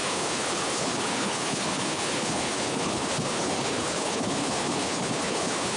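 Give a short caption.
A small woodland stream in spate, its fast, muddy floodwater rushing and churning over rocks in a loud, steady rush.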